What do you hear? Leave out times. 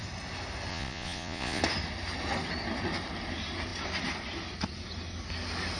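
Outdoor rural ambience: a steady low rumble, typical of wind on the microphone.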